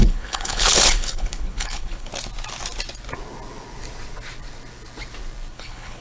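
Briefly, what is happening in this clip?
A jumbo trading-card pack's foil wrapper is torn open by hand.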